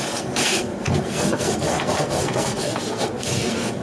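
Hands rubbing and pressing down on paper, smoothing freshly glued layers of a paper journal so they stick: a run of soft swishing strokes, with a light knock about a second in.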